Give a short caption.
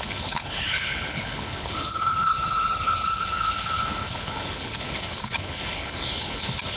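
Outdoor ambience of a steady high-pitched insect drone, with short high falling chirps scattered over it and a few sharp clicks, about three in all.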